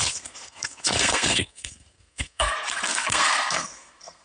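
Clip-on microphone being handled and removed from a shirt: irregular rustling, scraping and crackling of the mic against the cloth, which stops about four seconds in.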